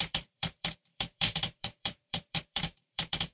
Clicks (Technology)
The clicks originated from a machine at a local grocery store where a device checks the temperature and humidity of fruits and vegetables, thought it was a unique sound that can depict computers crunching numbers.
Recorded with Samsung Galaxy Edge 7 and edited with Cakewalk by Bandlab